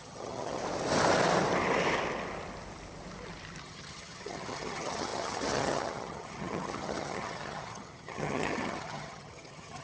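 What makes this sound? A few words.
ocean waves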